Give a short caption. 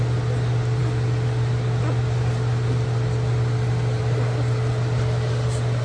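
A steady low hum with a fainter higher tone above it, unchanging throughout.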